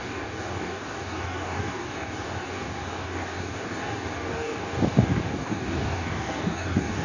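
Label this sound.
train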